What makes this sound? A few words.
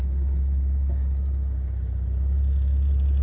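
SUV engine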